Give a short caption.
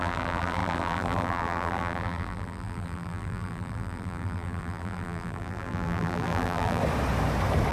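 Road traffic at a railway level crossing: several vehicles, among them a pickup truck crossing the rails, pass one after another, each a swell of tyre and engine noise.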